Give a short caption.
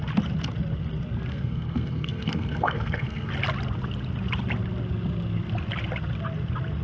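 Lake water lapping and splashing close to the microphone as mallard ducks paddle around, over a steady low rumble, with scattered sharp clicks and small splashes.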